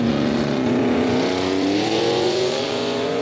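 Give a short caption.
Small-block V8 engine of a modified Allis-Chalmers pulling tractor, running at high revs under load as it drags the weight-transfer sled.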